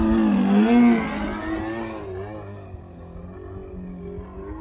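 Single-cylinder two-stroke petrol engine of a radio-controlled Extra 330 aerobatic plane running in flight, its pitch rising and falling with the throttle. It is loudest about a second in, then grows fainter.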